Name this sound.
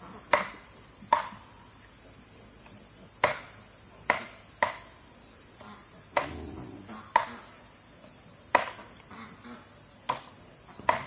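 chopping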